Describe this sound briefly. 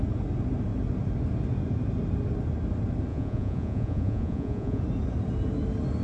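Steady cabin rumble of an Airbus A330-200 in flight on approach, engine and airflow noise heard from a seat beside its GE CF6 engine.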